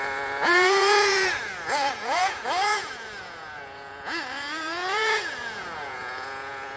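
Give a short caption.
Losi 8IGHT nitro RC buggy's engine revving, a high-pitched whine that climbs and falls in pitch with repeated bursts of throttle as the buggy runs up and down the street, geared with a 14-tooth clutch bell.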